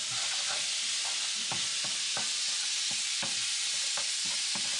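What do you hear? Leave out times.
Minced meat and onion sizzling in oil in a frying pan, with a steady hiss, and frequent short clicks and scrapes from wooden tongs stirring and breaking up the meat against the pan.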